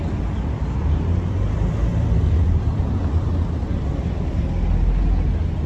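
Road traffic going by on a street, a steady low rumble under general outdoor street noise.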